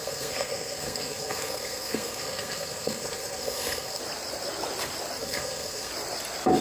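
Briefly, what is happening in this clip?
Steady high-pitched drone of insects in the surrounding vegetation.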